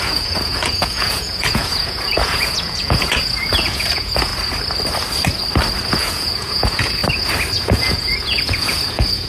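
Footsteps crunching down a rocky dirt trail, with sharp taps from a trekking pole striking the ground every second or two. Under them runs a steady high-pitched insect drone.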